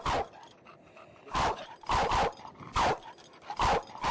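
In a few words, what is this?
dog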